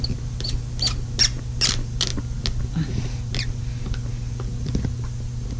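Small screw squeaking and clicking in short bursts as a hand screwdriver turns it into a sun visor's chrome hinge bracket, over a steady low hum.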